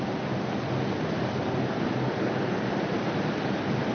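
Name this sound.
traffic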